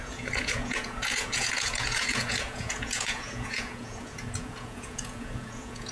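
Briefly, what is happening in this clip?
Tin foil and duct tape crinkling and crackling as they are wrapped and pressed by hand, in scattered sharp clicks.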